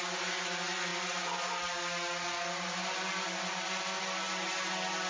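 DJI Phantom 3 Professional quadcopter hovering, its four spinning propellers making a steady, even-pitched hum.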